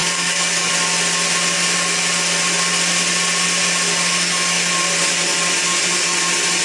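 Braun countertop jug blender running steadily, blending a thick banana, date, orange-juice and milk mix, with a steady motor hum. Its sound changes abruptly near the end.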